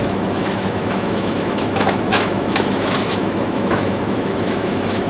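Knife slicing through a roasted duck breast on a plastic cutting board: faint, irregular scrapes and light taps of the blade on the board, over a steady low hum.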